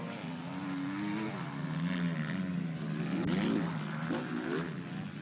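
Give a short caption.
Several motocross bikes racing on a dirt track, their engines revving up and down as they accelerate and shift.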